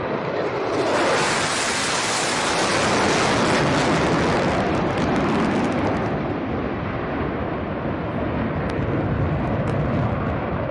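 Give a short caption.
F/A-18 twin-engine fighter jet flying past low.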